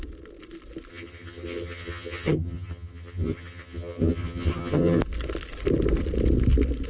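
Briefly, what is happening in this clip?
Muffled underwater water noise, gurgling and swelling unevenly, as heard by a camera held underwater.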